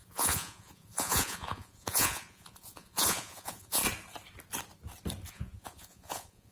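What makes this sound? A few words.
slime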